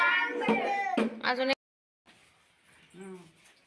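Children singing a bhajan together, with a few sharp percussive strikes; the singing cuts off abruptly a little before halfway, leaving quiet room sound and a brief voice.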